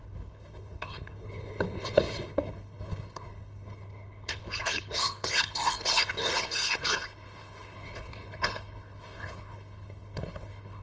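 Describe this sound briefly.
Unboxing noise: a small cardboard box being opened and handled.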